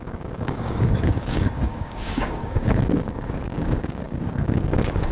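Scattered light knocks and rattles as the metal motor and housing of a dismantled washing machine are handled and shifted on the ground. The loudest knock comes a little past halfway, with another near the end.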